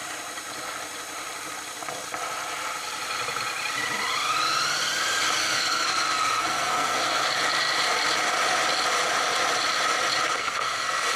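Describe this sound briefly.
Motorcycle engine heard from an onboard camera.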